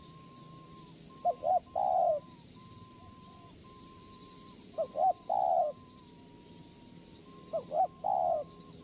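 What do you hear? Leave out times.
Spotted dove cooing.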